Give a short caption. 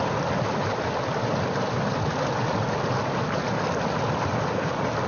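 Whitewater in a rocky stream rushing and churning over rocks: a steady, full rushing noise.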